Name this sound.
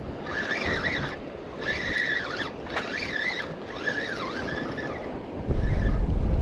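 wind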